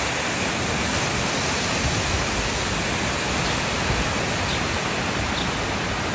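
Wind blowing across the microphone and through clifftop grass, with gusty low buffeting, over the steady wash of sea surf below.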